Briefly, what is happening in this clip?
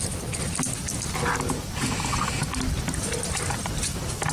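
Dry leaves crackling and rustling in scattered light clicks over a low outdoor background.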